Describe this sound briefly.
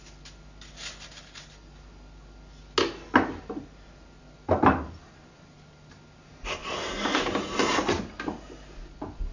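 Hand rebate plane cutting a rebate along the edge of a hardwood piece, each push taking a shaving.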